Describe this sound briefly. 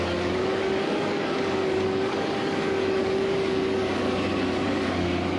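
Steady machinery sound: a whining tone that wavers slightly in pitch, over a low engine rumble that shifts a little now and then.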